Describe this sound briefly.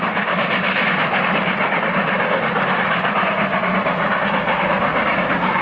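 Steam locomotive working a train of coaches past, its exhaust beats and the wheels on the rails making a loud, steady noise.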